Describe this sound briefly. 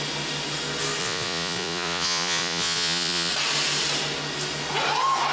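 FANUC industrial robot arms moving, their servo motors whining up and down in pitch as each move speeds up and slows down, with a few short bursts of hiss.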